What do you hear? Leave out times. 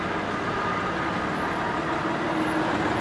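Volvo car-transporter lorry driving past close by, its engine and tyre noise growing steadily louder as it approaches.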